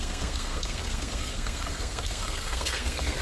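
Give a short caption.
Water pouring steadily from a stone fountain's spout and splashing into the water of its stone basin, a continuous even splashing.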